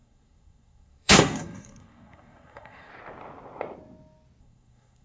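A single shot from a .45-120 Sharps rifle about a second in, its report echoing and rolling away over the next few seconds. About two and a half seconds after the shot, a faint distant clang with a short ring comes back from the bullet striking the target stand.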